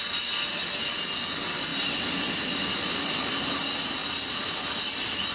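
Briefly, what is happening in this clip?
A metronom double-deck passenger train rolling slowly past, its wheels giving a steady, high-pitched squeal made of several tones at once, over the noise of the coaches running on the rails.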